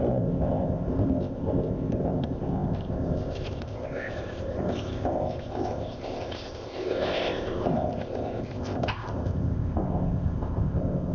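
Heavy low rumble of wind buffeting the microphone, with knocks and scraping as a heavy barnacle-crusted metal bar on a magnet-fishing rope is hauled up and dragged over a concrete seawall.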